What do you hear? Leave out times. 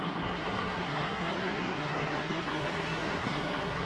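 Boeing 777-300's twin Rolls-Royce Trent jet engines at idle thrust while taxiing, a steady whooshing hum.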